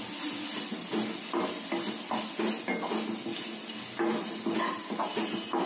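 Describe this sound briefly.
Chopped bitter gourd, tomato and onion sizzling in hot oil in a non-stick kadai, stirred with a wooden spatula that knocks and scrapes against the pan many times at an irregular pace.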